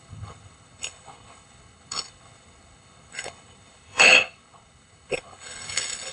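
A single sharp clink of a plate, knocked as a hand picks food from it, about three and a half seconds in, among faint small ticks of eating. A faint short rustle follows near the end.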